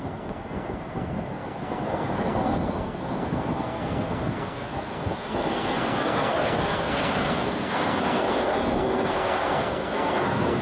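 Boeing 737-800's CFM56 jet engines on final approach, growing steadily louder as the airliner nears. Strong wind buffets the microphone throughout.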